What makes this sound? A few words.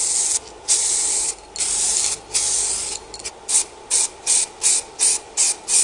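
spray paint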